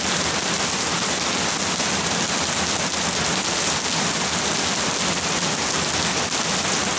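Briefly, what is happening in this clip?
Gentle rain falling steadily: an even hiss of rain on a surface, with scattered single drops ticking through it.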